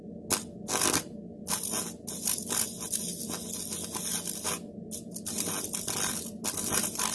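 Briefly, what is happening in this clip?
Electric arc of a homemade welder built from a UPS transformer, crackling in irregular bursts as it fuses the ends of twisted copper wires.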